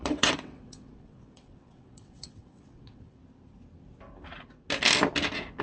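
A few light clicks and taps of handling a mouse circuit board, then a burst of metallic clatter a little past halfway as a steel folding multi-tool with pliers is handled and set down on a mat.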